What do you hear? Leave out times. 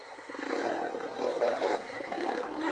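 Dirt bike engine revving hard in repeated bursts under load on a rocky uphill climb, its pitch rising and falling.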